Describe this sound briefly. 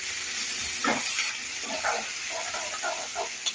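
Chopped tomatoes and green chillies hitting hot tempering oil in a kadhai.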